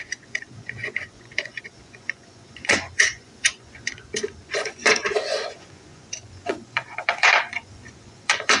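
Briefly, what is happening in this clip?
Small screwdriver and plastic toy parts handled during reassembly: scattered light clicks and ticks of plastic on plastic and metal.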